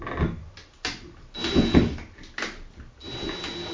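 A plastic shower-valve handle clicks and knocks as it is pushed onto the cartridge stem. About three seconds in, a cordless drill-driver starts running steadily with a high whine, driving in the handle's retaining screw.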